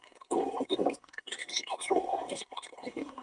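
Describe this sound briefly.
Hands taking apart a vacuum cleaner motor: irregular clicks, clinks and scraping of small metal and plastic parts being handled and set down.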